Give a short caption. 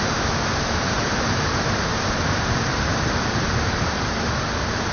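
Steady rush of wind over the microphone of a camera mounted on a small aircraft in flight, with a faint steady hum underneath.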